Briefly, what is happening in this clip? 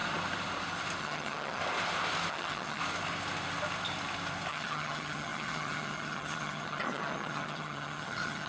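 Demolition excavator's diesel engine running steadily while its hydraulic crusher jaws bite through the reinforced concrete of a building, with cracking, crunching and falling rubble throughout.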